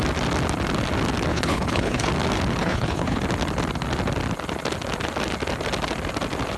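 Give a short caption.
Gyrocopter in flight: a steady rush of engine and airflow noise with wind buffeting the microphone.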